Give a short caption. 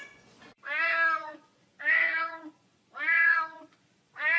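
Domestic cats meowing, several cats one after another.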